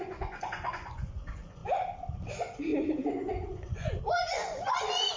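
A child laughing and giggling in short fits, with some mumbled child speech; the loudest laughing comes near the end.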